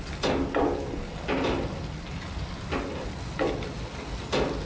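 Wooden spatula stirring and scraping ground beef and mixed vegetables around a cast iron skillet, a scrape every second or so, over a steady sizzle from the cooking pan.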